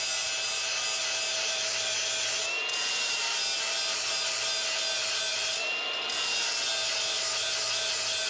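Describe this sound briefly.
Cordless angle grinder running with a steady high whine, its wheel grinding carbide stump-grinder teeth with a gritty rasping hiss. The hiss thins out briefly a few times as the wheel moves on the tooth.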